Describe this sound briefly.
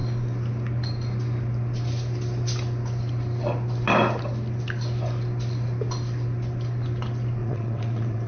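A person chewing a bite of toast: faint, irregular crisp crunches and mouth clicks over a steady low hum.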